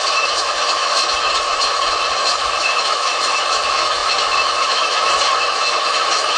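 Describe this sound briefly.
Harrison lathe running while a high-speed steel tool takes a light cut along a mild steel shaft: a steady machine noise with a strong steady note, dotted with many faint ticks.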